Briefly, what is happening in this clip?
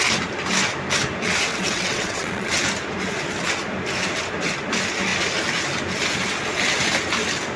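Aluminium foil crinkling and rustling as it is handled and peeled back, in many small irregular crackles, over a low steady hum.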